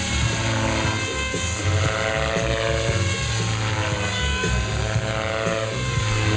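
Compass Warp 360 radio-controlled helicopter flying aerobatics, its motor and rotor whine sliding up and down in pitch as it manoeuvres.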